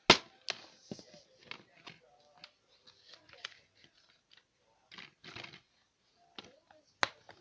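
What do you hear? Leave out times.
Plastic DVD case being handled: a string of sharp clicks and knocks with rustling between them.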